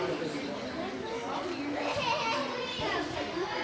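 Children's voices shouting and calling out over one another during play on an indoor soccer field, in the reverberant space of a large hall.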